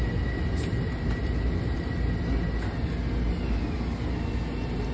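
Inside a commuter train pulling into a station: a steady low rumble of the moving train, with a thin whine that fades and a faint tone falling in pitch in the second half as the train slows.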